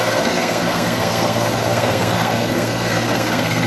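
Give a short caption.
Mi-17-type twin-turbine military helicopter hovering low during a winch rescue: a steady, loud rotor and turbine drone that never lets up.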